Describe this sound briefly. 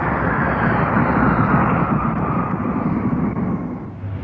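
An airplane flying past.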